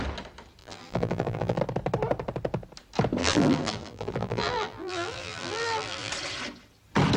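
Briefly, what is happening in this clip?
A wooden door being thumped and rattled.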